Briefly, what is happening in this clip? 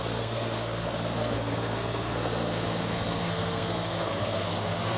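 Diesel tractor engines working hard, an Eicher 5660 towing a Swaraj 744 FE and its heavily loaded trolley.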